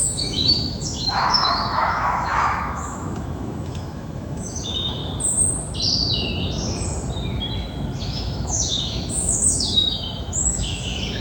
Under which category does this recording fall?
Soundscapes > Nature